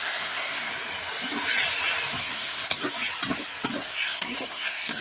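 Wet ground spice paste sizzling in hot oil and fried onions in a steel kadhai, a dense hiss that is strongest for the first two or three seconds. A spatula then scrapes and taps against the pan as the paste is stirred.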